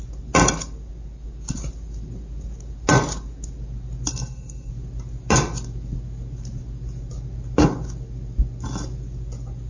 Sound effects > Objects / House appliances
OBJCont-Samsung Galaxy Smartphone, CU Can, Tin, Pick Up, Put Down Nicholas Judy TDC
A tin can picking up and putting down.
can, foley, tin